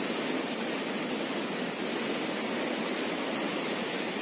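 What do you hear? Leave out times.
Steady rushing of turbulent floodwater churning in the channel below a dam's sluice gate, the river running high and overflowing.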